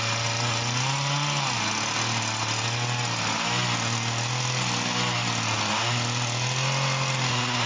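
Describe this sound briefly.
Two Husqvarna 395 chainsaws on a double-ended Alaskan chainsaw mill, first running slowly with a fast uneven beat.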